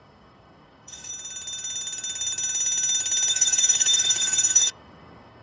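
Bedside alarm clock ringing: a loud, high, rapidly fluttering ring that starts about a second in, grows louder, then cuts off suddenly as a hand switches it off.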